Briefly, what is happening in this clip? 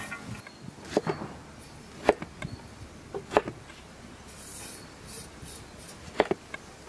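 Kitchen knife slicing tomatoes on a wooden cutting board.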